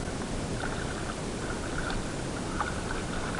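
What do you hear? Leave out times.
Muffled water sloshing and swirling around a camera held at the water's surface as a released carp swims off, with a few faint splashes.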